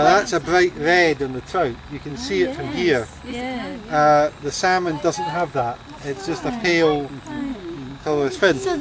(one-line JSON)
{"title": "Volunteer Park, Hawick, Scottish Borders, UK - Fish ID, River Teviot", "date": "2013-06-13 13:31:00", "description": "Biologist teaches families how to identify fish in the River Teviot in Hawick, Scottish Borders. How do you tell trout from salmon? Ron Campbell from the Tweed Foundation puts the children on the spot. Sound of generator in background.", "latitude": "55.42", "longitude": "-2.80", "altitude": "109", "timezone": "Europe/London"}